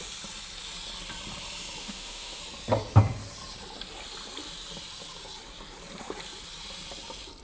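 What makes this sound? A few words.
water tap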